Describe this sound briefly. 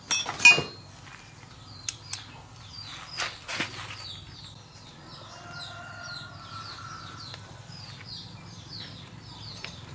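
A hammer striking the steel differential of a rickshaw's rear axle: a run of about seven sharp, ringing metal blows.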